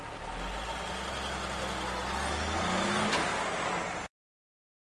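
LIAZ dump truck's diesel engine running as the truck pulls away, with tyre hiss on the wet road; the engine note rises briefly about three seconds in. The sound cuts off abruptly about four seconds in.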